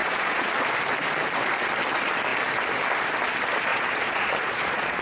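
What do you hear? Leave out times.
Audience applauding.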